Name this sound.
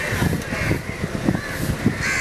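street traffic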